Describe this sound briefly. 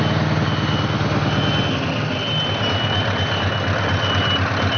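Scania R500 V8 diesel running loudly through its open side exhaust.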